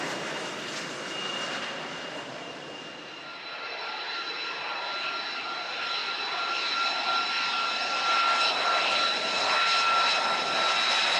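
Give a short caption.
Jet noise from military fast jets on the runway. First a twin-engine F/A-18 Hornet fades away.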